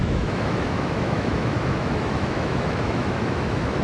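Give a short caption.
Wind rushing and buffeting the microphone: a steady rushing noise with an uneven low rumble, changing tone abruptly a few times.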